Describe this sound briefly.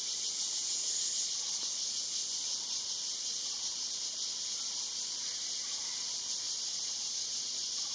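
Steady, high-pitched chorus of insects.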